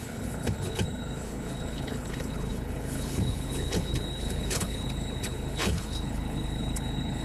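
GAZelle van's Cummins 2.8-litre four-cylinder turbodiesel idling steadily. A few sharp clicks and knocks come over it, along with a thin steady high-pitched tone.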